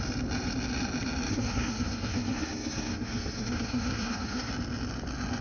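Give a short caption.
Steady, loud machinery noise from refinery furnace equipment: a high continuous whistle over a low hum, with no breaks.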